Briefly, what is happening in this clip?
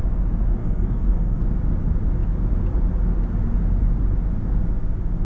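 A car on the move: a steady low rumble of engine and tyre noise with no change in pace.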